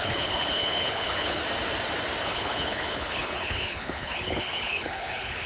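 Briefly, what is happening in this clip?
Steady rain with thunder rumbling low.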